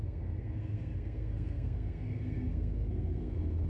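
Steady low rumble under a continuous hum of honeybees buzzing around an open hive as a swarm is being hived.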